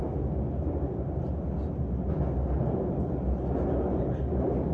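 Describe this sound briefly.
Moscow Metro Moskva-2020 (81-775/776/777) train running at speed through a tunnel between stations. A steady, loud rumble of wheels on rail carries on throughout, with scattered sharp clicks at irregular moments.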